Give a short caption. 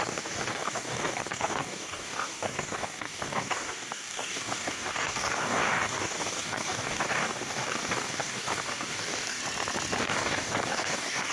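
A motorbike riding along a rough, patched road.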